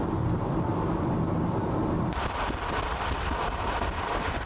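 Steady road and engine noise in the cabin of a moving Mercedes SL500. About two and a half seconds in it changes abruptly to a hissier mix of wind and tyre noise.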